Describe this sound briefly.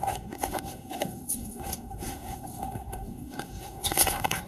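Hands tugging and working a rubber piece off the base of a removed car side mirror: scattered small clicks, rubs and plastic handling noises.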